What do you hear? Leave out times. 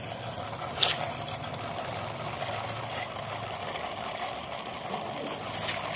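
Small battery-powered motor in a miniature model diesel engine running steadily, turning a toy water pump through a rubber-band belt, with the pump's stream of water splashing onto paving stones. A few brief clicks sound over the steady hum.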